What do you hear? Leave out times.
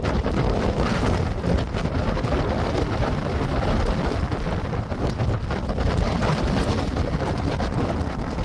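Wind from a wedge tornado passing close by, a loud, steady rushing noise with heavy wind buffeting on the microphone.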